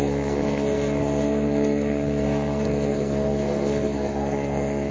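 Boat engine running at a steady speed while the boat is underway, a constant hum with a hiss of water alongside.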